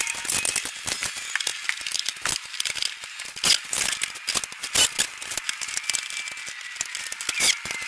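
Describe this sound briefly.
Irregular clicks, taps and rustles of parts and tools being handled, with no steady rhythm.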